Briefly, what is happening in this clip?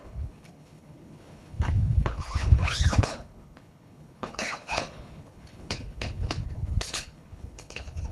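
Handling and movement noise: a string of irregular sharp clicks and knocks with some scraping between them.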